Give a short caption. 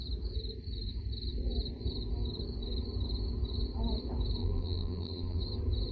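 Crickets chirping steadily at night, an even run of high-pitched pulses over a faint low hum.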